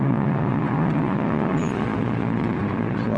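Subaru Impreza WRX STI's turbocharged flat-four engine heard from inside the cabin while driving, a steady low drone over tyre and road noise.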